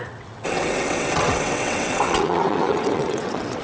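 Drinks vending machine running, a steady mechanical whir with a thin high whine that starts suddenly about half a second in, with a sharp click a little later.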